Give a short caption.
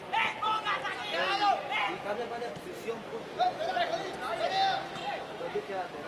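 Several people's voices calling out and chattering, raised and high-pitched, with no words clear enough to make out.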